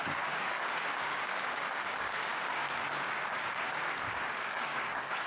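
Conference audience applauding steadily, a dense patter of many hands clapping that tails off slightly near the end.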